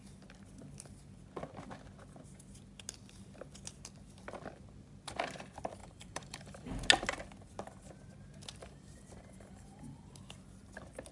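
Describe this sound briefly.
Fingers crumbling and crushing dry chunks of reformed gym chalk: scattered soft crunches and crackles as pieces break and drop.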